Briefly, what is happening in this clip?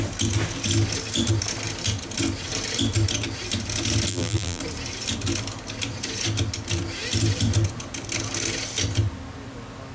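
Electric motor of a homemade pendulum-control rig whirring and clattering as it drives the pendulum under feedback control, with many irregular clicks and knocks from the mechanism.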